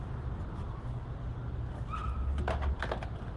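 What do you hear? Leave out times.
Sharp plastic clicks and snaps as the blue clarifier cartridge is pushed and seated into its slot in the BeatBot AquaSense Pro robotic pool vacuum.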